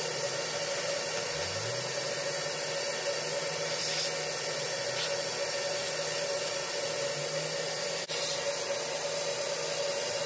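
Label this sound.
power tool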